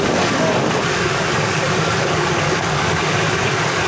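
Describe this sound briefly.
Steady rushing noise of pool water with wind buffeting the microphone.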